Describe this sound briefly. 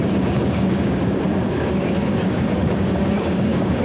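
Covered hopper cars of a freight train rolling past close by: a steady, loud rumble of steel wheels on the rails.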